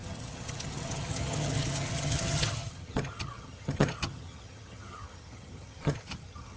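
A car drives up, growing louder, and stops a little under three seconds in; then its doors open and shut with several sharp clunks.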